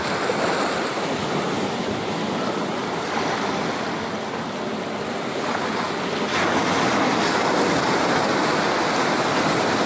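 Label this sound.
ocean waves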